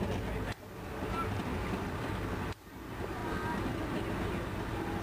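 Steady rumble of a moving Amtrak Northeast Regional passenger train heard from inside the car, with wheels and track running underneath. The noise drops away abruptly twice, about a second in and again near three seconds in, and each time builds back up.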